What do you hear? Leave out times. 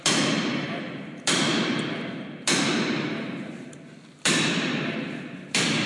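A Halligan bar is being driven into the hinge side of a metal door by repeated blows from a striking tool.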